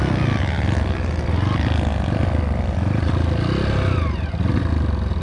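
Honda CRF230 dirt bike's single-cylinder four-stroke engine running under way, its revs rising and falling as the throttle is worked, with a brief dip a little before the end.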